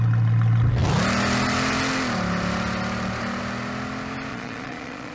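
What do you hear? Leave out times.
Bugatti Chiron's quad-turbocharged 8.0-litre W16 engine flares up and settles.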